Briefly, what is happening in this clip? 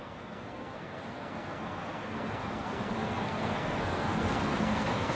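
A road vehicle driving past close by.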